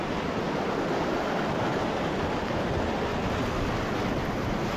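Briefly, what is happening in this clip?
Waves washing and breaking over rocky shore ledges, with wind on the microphone.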